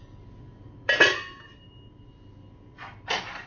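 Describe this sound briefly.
Hot mustard-seed and curry-leaf tempering hitting a steel pot of colocasia-leaf curry.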